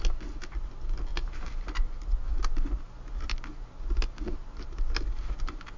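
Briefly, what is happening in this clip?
Rubber bands being stretched over and snapped onto the pins of a plastic Rainbow Loom, with fingers tapping on the loom.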